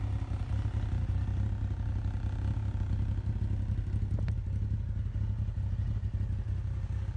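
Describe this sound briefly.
Yamaha XJR1300's air-cooled inline-four engine idling steadily through aftermarket exhausts, a low, even sound.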